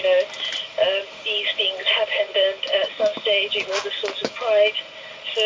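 A high-pitched voice talking in the background, thin and muffled like a radio or TV, with a few light clicks scattered through it.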